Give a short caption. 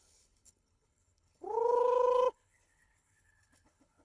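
Native chickens in a free-range flock.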